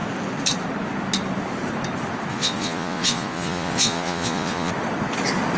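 Scattered sharp metallic clicks and rattles from a chain-link fence gate being handled, over a steady background hum. The clicks bunch up about halfway through.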